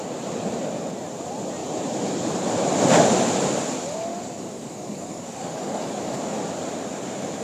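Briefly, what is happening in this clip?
Small waves breaking and washing up a sandy beach.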